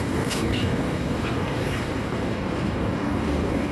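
Steady low rumble of vehicle noise, even and unbroken.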